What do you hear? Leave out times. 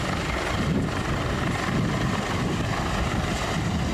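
Aérospatiale Dauphin II helicopter running close by: steady, loud turbine and rotor noise with a high, even whine on top.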